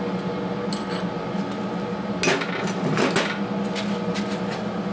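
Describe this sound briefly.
Metal clinks and clanks of a locking C-clamp being released and repositioned on a freshly tack-welded steel engine-mount bracket: a few light clicks.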